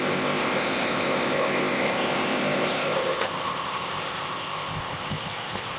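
A car engine running with a steady, even hum that falls in pitch and dies away about three seconds in. A sharp click follows, then a quieter steady high tone over a low rumble.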